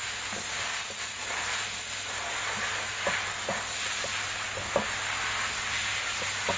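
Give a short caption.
A loud, steady hiss like static that starts and stops abruptly, with a few faint clicks under it.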